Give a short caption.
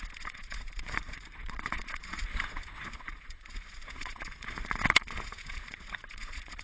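Mountain bike ridden fast down a dirt trail, heard from a camera mounted on the rider.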